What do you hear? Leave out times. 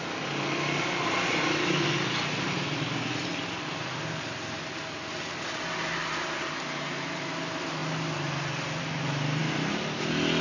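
Steady street noise of passing vehicle traffic, with indistinct voices now and then.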